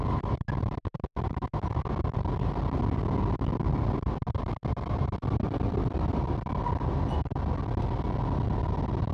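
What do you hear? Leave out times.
Singapore MRT train running at speed, heard from inside the carriage: a steady rumble of wheels on rail with a constant motor hum.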